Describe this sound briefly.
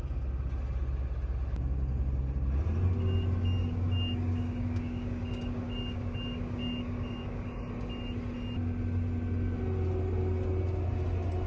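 Massey Ferguson combine harvester's diesel engine running, heard from inside the cab.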